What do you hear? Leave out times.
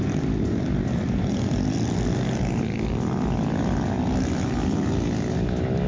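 Engines of a pack of small 125cc motorcycles, the rider's own Honda Grom's single-cylinder engine among them, running hard together.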